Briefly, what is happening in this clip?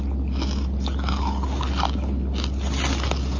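Close-miked chewing of a mouthful of edible charcoal paste.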